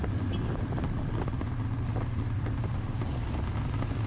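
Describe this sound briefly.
A vehicle cruising on an open road: a steady, low engine hum under road and wind noise.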